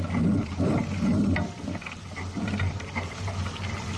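Water rushing and sloshing along a sailboat's hull, surging and easing every second or so over a steady low hum.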